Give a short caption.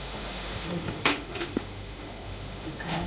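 Puris deep-frying in hot oil in a kadhai, a steady sizzle, with a few sharp clicks of a slotted spoon against the pan.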